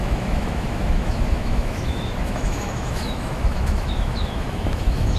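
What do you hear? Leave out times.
Small birds chirping, with many short high calls and quick pitch glides scattered throughout, over a steady low rumble.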